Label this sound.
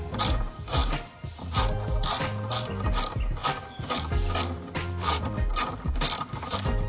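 ratchet wrench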